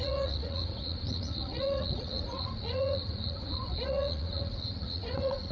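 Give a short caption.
Steady high-pitched insect trill.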